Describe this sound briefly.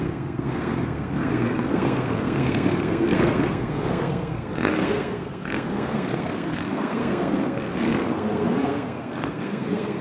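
Motocross bikes riding the dirt track, engines revving up and dropping back again and again as the riders work the throttle over the jumps, with more than one bike running at once.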